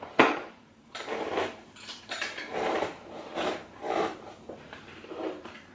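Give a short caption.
Hot & Hotter hooded hair dryer's plastic hood and metal stand pole being raised and adjusted by hand: scattered clicks, knocks and rattles.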